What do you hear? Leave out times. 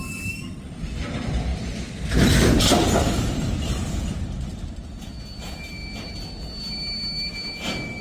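Freight train cars rolling slowly past a grade crossing: long steady wheel squeal, with scattered clanks from the wheels and a low rumble underneath.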